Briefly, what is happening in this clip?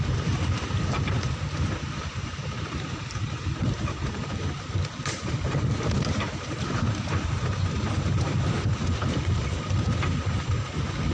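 Steady rumble and rattle of a vehicle travelling over a rough dirt track.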